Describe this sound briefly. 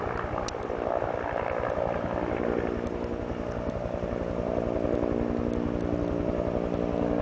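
Bell firefighting helicopter with a slung water bucket flying overhead.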